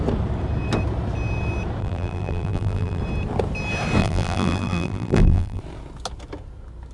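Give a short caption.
A car's beeping chime.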